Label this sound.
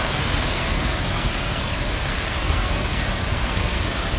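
ocean waves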